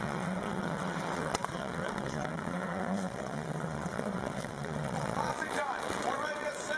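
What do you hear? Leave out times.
Rallycross race cars running on the circuit, their engines repeatedly revving up and dropping back as they accelerate and brake through the corners.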